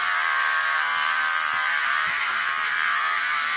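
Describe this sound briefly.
Cordless electric hair clippers running with a steady buzzing hum as they are pushed through short hair on a man's head.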